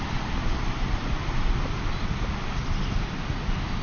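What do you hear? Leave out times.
Outdoor walking ambience: footsteps on a road surface over a steady outdoor hiss.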